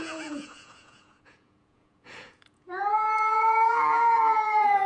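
Siamese cat yowling in long, drawn-out cries: one fading out in the first second, then a louder one starting about three seconds in and lasting about two seconds. It is the agitated yowl of a cat confronting a small dog, its tail puffed up.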